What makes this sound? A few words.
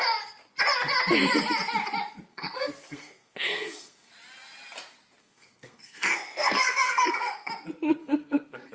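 baby laughter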